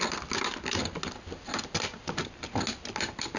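Irregular rapid clicks and taps of plastic LEGO bricks and a cardboard toy robot being pushed, knocked together and handled on a cardboard floor.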